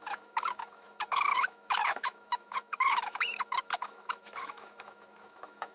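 Test leads and alligator clips being handled on the binding posts of a bench power supply: a string of small clicks and scrapes, with a few brief squeaks, the loudest about two and three seconds in.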